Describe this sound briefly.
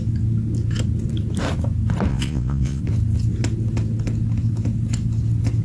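Phillips screwdriver turning out the small fan screws of an all-metal MK8 extruder: faint scattered clicks and scrapes of the driver tip in the screw heads.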